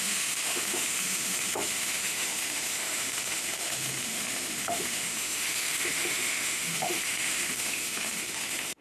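Masala-coated sand whiting (kizhangan meen) shallow-frying in oil in a nonstick pan: a steady sizzle with a few light clicks as the pieces are moved. It cuts off abruptly near the end.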